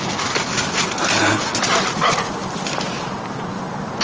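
Yellow Labrador making excited noises as it darts about: a run of short, breathy huffs and yips, then a loud breathy snort right at the microphone near the end.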